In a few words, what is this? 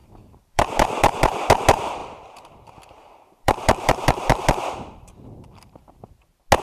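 pistol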